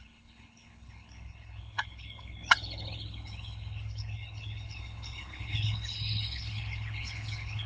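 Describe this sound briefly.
Wild turkey gobbling among a dawn chorus of songbirds.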